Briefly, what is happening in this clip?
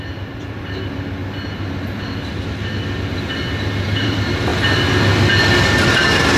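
Amtrak Auto Train passing at speed.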